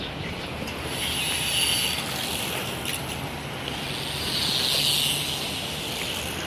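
Steady outdoor ambience with a low wind rumble on the microphone, and two short hissing sounds about one and four and a half seconds in.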